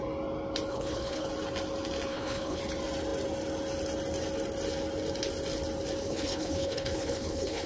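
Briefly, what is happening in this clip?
Stick-welding arc from a cheap 110-volt welder: a few short crackles as the 7018 rod is struck.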